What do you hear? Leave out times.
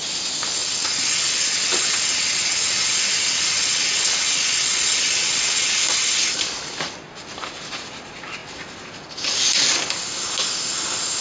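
Airbrush spraying paint: long bursts of hissing air with a thin high whistle, stopping and starting a few times.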